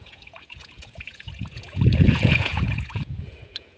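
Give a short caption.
Water trickling and dripping off a wet cast net just lifted out of a muddy ditch.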